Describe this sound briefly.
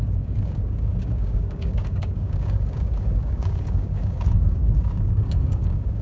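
A car driving on a rough, narrow forest road, heard from a dashcam inside the car: a steady low rumble of tyres and engine, with scattered small clicks and knocks from the uneven surface.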